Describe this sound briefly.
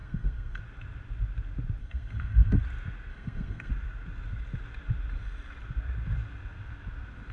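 Hockey skate blades gliding and scraping on rink ice, with scattered clicks of the stick on the puck and a low rumble of wind on the microphone.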